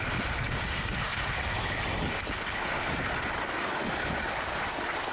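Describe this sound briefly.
Wind rushing and buffeting over the microphone during a downhill ski run, with the steady hiss and scrape of skis sliding and turning on packed snow.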